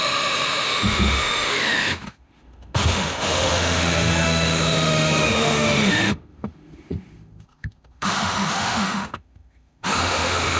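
Cordless drill-driver driving screws into steel drawer slides, running in four bursts of a few seconds each, the third one short. The motor's whine sinks in pitch as each run ends.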